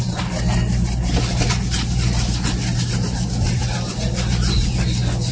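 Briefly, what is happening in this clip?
Soft, rapid rubbing of hands scrubbing a small dog's wet, shampoo-lathered fur and legs, over a steady low hum.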